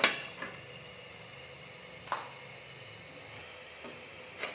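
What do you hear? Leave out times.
Aluminium pan lid clanking on a frying pan: several sharp metal knocks.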